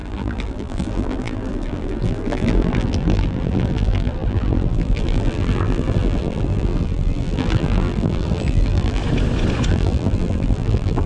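Wind buffeting the microphone of a handlebar-mounted action camera as an electric mountain bike rolls down a dirt trail, with tyre noise on the dirt and scattered clicks and rattles from the bike over the bumps. The wind rumble gets a little louder about two and a half seconds in.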